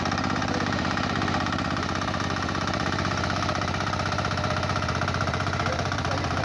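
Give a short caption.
Angad power weeder's single-cylinder engine running steadily with a rapid, even knock as the machine tills the soil.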